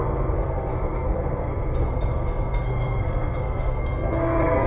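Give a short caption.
A diesel locomotive's multi-chime air horn blowing as the train approaches: several long blasts and one short one, the pattern sounded for a grade crossing, over a steady low rumble.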